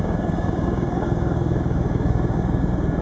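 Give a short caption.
Helicopter engine and rotor heard from inside the cabin, a steady loud drone.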